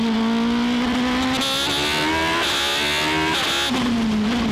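Wolf GB08F1 hill climb race car's engine, heard onboard, running hard under acceleration. The revs climb in steps, then drop back lower about three and a half seconds in.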